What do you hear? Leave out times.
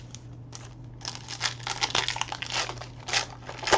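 Foil wrapper of a Donruss Optic trading-card pack crinkling as it is handled and torn open.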